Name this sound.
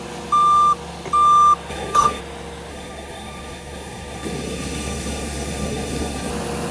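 backup alarm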